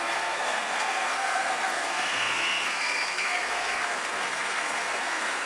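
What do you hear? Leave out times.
Concert hall audience applauding steadily.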